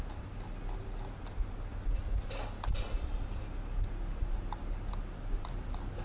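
Scattered light clicks of a computer mouse and its scroll wheel over a steady low electrical hum, with a brief louder rustle a little past two seconds in.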